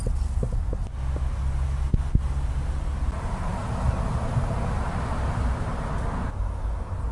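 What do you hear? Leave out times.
Steady low rumble of road traffic.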